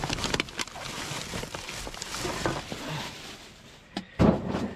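Rubbish being handled and shifted in a dumpster: rustling with scattered clinks and knocks, and a heavy thud about four seconds in.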